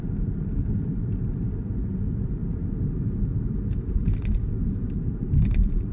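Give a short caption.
A car driving, heard from inside the cabin: a steady low rumble of engine and tyre noise.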